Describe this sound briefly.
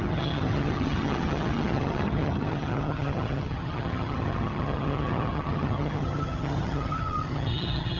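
City road traffic: a steady rumble of engines and tyres, with short horn toots sounding a few times.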